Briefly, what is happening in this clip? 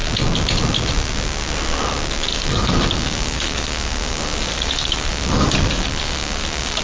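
Computer keyboard being typed on in several short bursts of key clicks.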